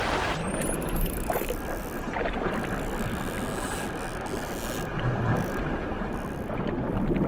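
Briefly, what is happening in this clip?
Sea water rushing and splashing as dolphins leap through the surface.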